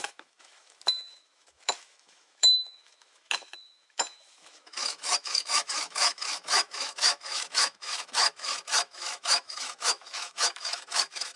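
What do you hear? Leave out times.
Hand bow saw with a 60 cm blade cutting a log, in runs of quick, even rasping strokes.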